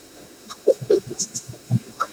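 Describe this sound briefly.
Dry-erase marker writing on a whiteboard: a few faint, short strokes with gaps between them.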